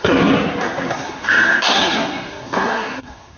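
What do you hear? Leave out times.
Table tennis ball clicking off bats and the table in three short rallies, each a quick cluster of hits that echo in the hall, with quiet gaps between them.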